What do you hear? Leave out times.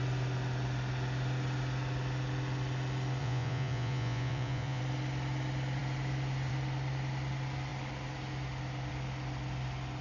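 Diesel farm tractor engine running loud and steady at one constant speed.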